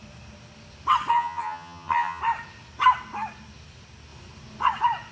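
A dog barking at a deer in short bunches of two or three, about nine barks in all, starting about half a second in.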